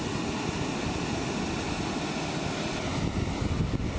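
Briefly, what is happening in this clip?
Steady roar of a waterfall, rushing water.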